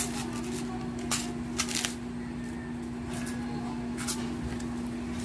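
Plastic packaging crinkling and rustling in the hands as a small parcel of fishing hooks is unwrapped, in short irregular crackles, over a steady low hum.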